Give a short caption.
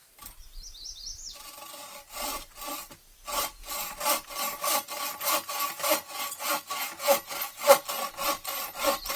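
Bow saw cutting through a peeled spruce log on a sawhorse: a steady rhythm of back-and-forth strokes with a ringing tone under them.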